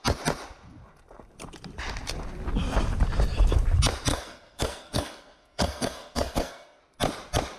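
CZ Shadow 2 pistol fired in quick pairs of shots. There is one pair right at the start, then a low rumble for about three seconds, then five more pairs in fast succession, each pair a fraction of a second apart, which fits two hits per target.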